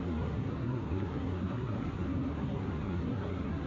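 Airbus A320-200ceo passenger cabin noise in cruise flight: a steady low rush of airflow and engine noise, with a faint steady drone tone in it.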